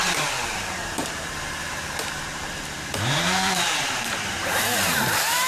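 Chainsaw motor running down just after the start, then speeding up and slowing again twice in short revs, and picking up to a steady run near the end. A few sharp clicks come in the quieter stretch between.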